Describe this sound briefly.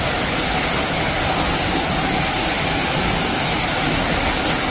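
A cascading waterfall, water rushing down rock steps with a steady, unbroken rush of noise.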